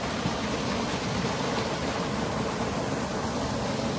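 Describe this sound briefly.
Steady rush of water from a small waterfall and the stream below it, an even splashing hiss.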